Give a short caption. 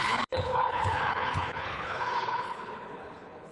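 Volleyball players' voices cheering together, echoing in a sports hall.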